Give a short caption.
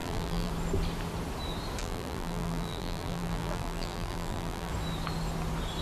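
Woodland ambience of wild birds chirping and calling in short, scattered notes.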